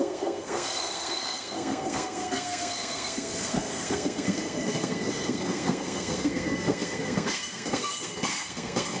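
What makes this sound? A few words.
train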